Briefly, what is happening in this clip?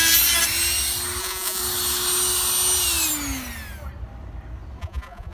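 Corded handheld rotary tool with a sanding drum running steadily with a high whine while it sands the edge of a plywood cutout.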